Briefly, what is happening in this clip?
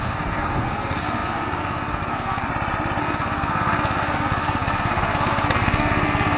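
Two-wheel power tiller's diesel engine running steadily under load as its rotary blades churn a flooded rice paddy.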